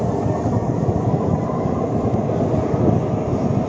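Jet engine noise from a formation of aerobatic jets passing overhead, a steady low rumble.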